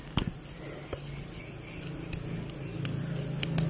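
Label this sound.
crochet hook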